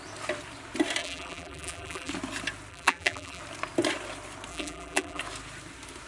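Metal ladle scraping and clinking irregularly against a stainless steel pot as ingredients are stir-fried, over a faint steady sizzle.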